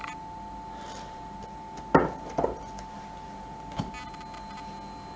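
A tarot deck set down on a table: three short light knocks, the first and loudest about one and a half seconds in and the last about three and a half seconds in, over a faint steady high-pitched tone.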